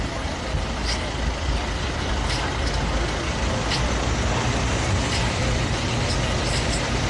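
Steady low rumble of motor-vehicle traffic, with a few faint short ticks above it.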